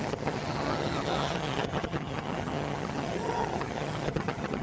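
Fireworks going off in several sharp bangs over a steady rush of falling water and wind on the microphone, with a few voices exclaiming.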